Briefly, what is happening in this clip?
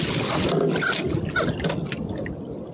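Sea water sloshing and slapping around a small wooden outrigger boat, with wind on the microphone and scattered knocks, as a handline is hauled in by hand.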